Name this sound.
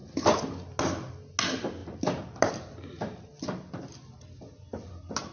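spoon and pan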